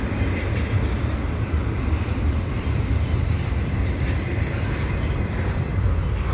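Double-stack intermodal container cars of a freight train rolling past: a steady low rumble of steel wheels on rail.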